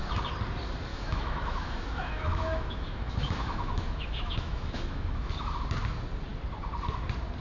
中壢藝術園區, Zhongli Dist., Taoyuan City - in the Park
in the Park, Bird call, play basketball, Footsteps, traffic sound
2 August 2017, 15:19